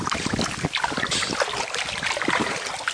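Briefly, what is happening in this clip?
Wind buffeting the microphone on a kayak's bow, mixed with the splash and drip of paddle strokes in the water.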